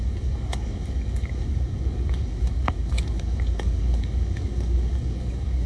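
Small woodland spring seeping from under an earth bank: faint, irregular drips and ticks of water, with one sharper click about three seconds in, over a low steady rumble.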